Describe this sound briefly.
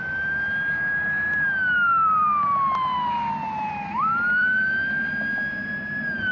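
Fire engine siren on wail, each cycle sweeping up quickly, holding.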